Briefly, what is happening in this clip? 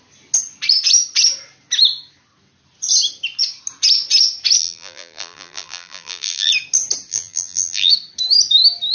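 Sunbird (kolibri ninja) singing: rapid strings of high, thin chirps and twittering trills, coming in bursts with short pauses between them.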